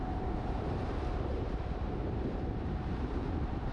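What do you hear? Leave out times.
Jeep Rubicon driving along a road: a steady rumble of road and wind noise with a faint whine that slowly rises and falls in pitch.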